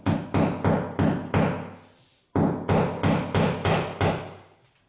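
Hammer driving a nail into a wall: two runs of quick blows, about three a second and six or seven in each, with a short pause between. Each strike rings briefly.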